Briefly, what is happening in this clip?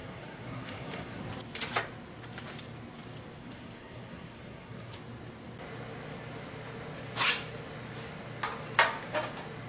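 Steel sheet being handled and set down on steel work surfaces: a series of short, sharp metallic clanks and ticks at irregular intervals, over a steady low shop hum.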